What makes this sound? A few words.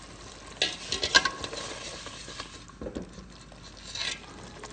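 frying fish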